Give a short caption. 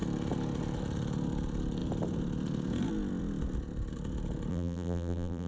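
Dirt bike engines running close by, the revs rising and falling as one bike pulls away and climbs a steep dirt hill, with rumble from wind or the bike on the microphone.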